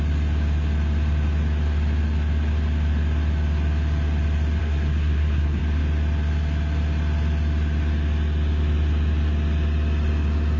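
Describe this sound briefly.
Loud, unchanging engine drone: a strong low hum with steady tones above it.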